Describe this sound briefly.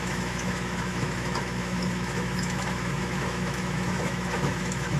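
Saltwater aquarium's water pump running steadily with a constant hum, water bubbling and moving at the surface, and an occasional faint click.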